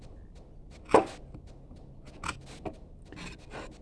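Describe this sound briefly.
Wood chisel pushed by hand, paring and scraping shavings from a carved wooden board. Irregular scrapes with scattered sharp clicks.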